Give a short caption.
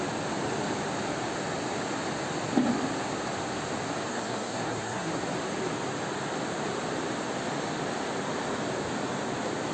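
Flash-flood water rushing in a torrent down a street, a steady, unbroken noise of churning water.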